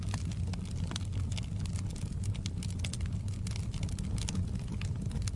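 Wood fire crackling, with many small sharp pops and snaps several times a second over a steady low rumble of the flames.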